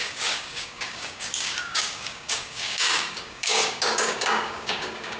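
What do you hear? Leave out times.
A 7/16 wrench tightening the mounting bolts of a sheet-metal backsplash and steel tool rack.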